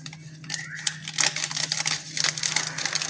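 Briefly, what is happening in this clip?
Paper sachets of leavening crinkling and rattling as they are shaken out over flour, many quick small rustles and clicks.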